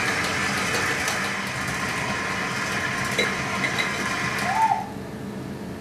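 Electric stand mixer running steadily as it mixes chocolate cake batter, stopping abruptly about four and a half seconds in.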